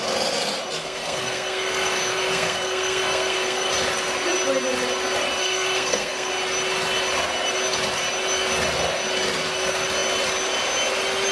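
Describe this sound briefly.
Electric hand mixer running steadily on medium speed, its beaters whipping boiled potatoes into mashed potatoes in a pot. The motor holds one steady pitch, with a few brief scrapes or knocks as the beaters work the pot.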